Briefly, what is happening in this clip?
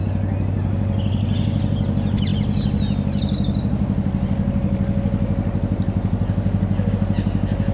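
An engine running steadily, a low drone with a fast even pulse.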